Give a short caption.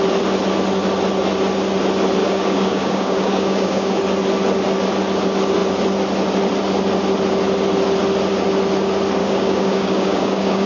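Paddle-wheel passenger boat's engine running at a steady pace: a constant low hum over an even rushing noise.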